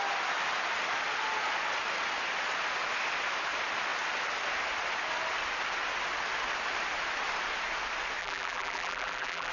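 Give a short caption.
A large audience applauding steadily and thickly throughout, with a few short pitched calls rising above the clapping here and there.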